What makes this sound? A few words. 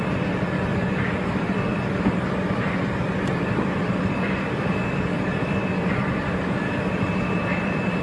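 UV curing machine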